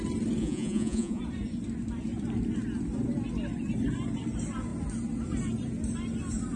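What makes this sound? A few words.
motorcycle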